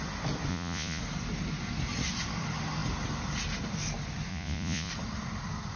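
Two coupled SNCF X 73500 diesel railcars passing close by: a steady rumble of engines and wheels on the rails, broken by several sharp clacks from the wheels on the track, fading a little near the end as the train pulls away.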